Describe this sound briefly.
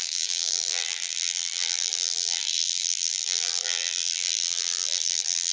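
Narrow-gauge steam tank engine Southern E762 departing with a steady loud hiss of escaping steam.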